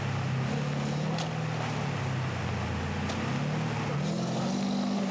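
Range Rover Classic's engine revving up and down under load as it drives an off-road stage, its pitch rising and falling every second or two.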